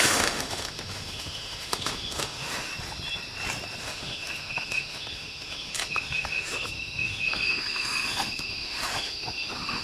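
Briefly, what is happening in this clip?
Insects trilling steadily in high, pulsing tones, with a wood campfire crackling in small clicks.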